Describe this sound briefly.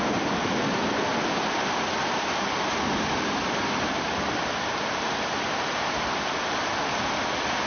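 Heavy tropical downpour in a thunderstorm, rain falling steadily and hard.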